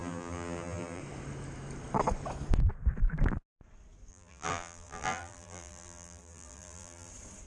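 Water sloshing around the wader, then a cluster of loud knocks and deep thumps close to the microphone as the lighter is handled. After a cut, a quieter steady hiss with a couple of light knocks as small metal finds are handled on a countertop.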